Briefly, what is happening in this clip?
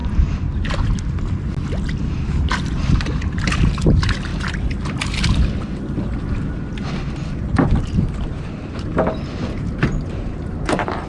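Harbour water lapping around a wooden dock and moored boats, with wind on the microphone. Scattered short knocks and splashes break in.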